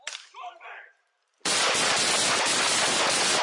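Police gunfire: a sudden burst of rapid shots running together for about two seconds, starting about halfway through.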